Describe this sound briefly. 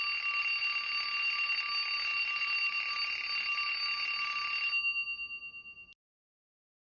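A wake-up alarm ringing loudly and shrilly.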